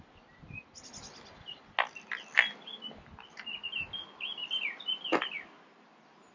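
Small songbirds chirping and twittering in short, high notes, with a quick run of warbling notes in the middle and a few sharp, loud ticks among them. The chirping stops shortly before the end.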